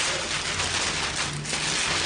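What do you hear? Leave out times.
Thin plastic garbage bag rustling and crinkling as it is handled and draped over an oven, in irregular bursts.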